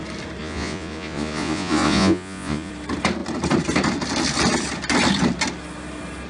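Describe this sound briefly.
Rigid hydraulic concrete pulverizer on an excavator crushing reinforced concrete: loud bursts of cracking and grinding as the jaws bite, over the excavator's engine running steadily. The bursts come several times, with stretches of only the engine hum between them.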